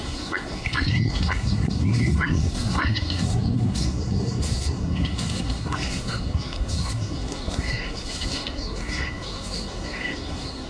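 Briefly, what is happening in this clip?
Mallard ducklings peeping: many short, high calls scattered through.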